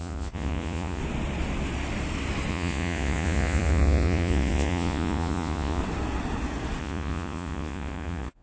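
Road traffic noise, with a vehicle passing about four seconds in. It cuts off suddenly near the end.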